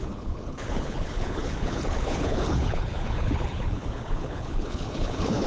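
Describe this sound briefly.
Small waves washing and splashing against the rocks of a jetty, with wind buffeting the microphone.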